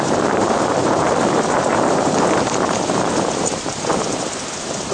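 Wind buffeting the microphone outdoors, a rough steady rush with scattered faint clicks, easing off in the second half.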